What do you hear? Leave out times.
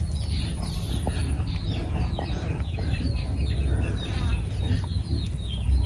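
Birds calling, many short chirps throughout.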